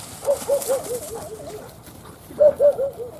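Pointer dog giving short yelping calls in two rapid runs, about five a second, each run falling slightly in pitch; the first comes about half a second in, the second about two and a half seconds in.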